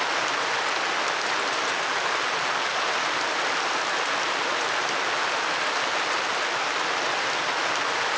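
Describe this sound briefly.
Steady rain falling: an even hiss with scattered faint drop ticks.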